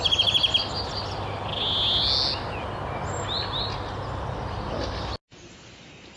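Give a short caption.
Water running over a concrete weir into a shallow pool: a steady rush.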